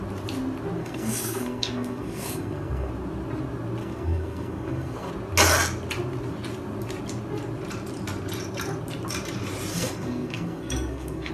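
Eating at the table: scattered small clicks of chewing and of cutlery against plates, with one cough about halfway through.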